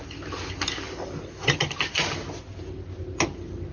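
Metal spring-loaded PCB holder clicking and clacking as a copper-clad circuit board is pushed into its sliding jaw and clamped: a handful of light, separate clicks and knocks, the sharpest a little over two seconds in.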